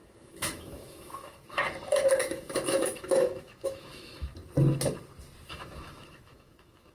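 Clicks and knocks of a plastic mouthwash bottle and its cap being handled while a mouthful of mouthwash is swished, with a sharper knock about four and a half seconds in as the bottle is set down on the counter.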